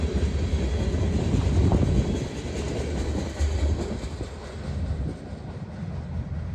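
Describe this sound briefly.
Covered hopper cars of a freight train rolling past.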